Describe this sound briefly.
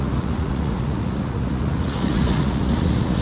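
Ocean surf breaking and washing over a rocky beach, with wind rumbling on the microphone.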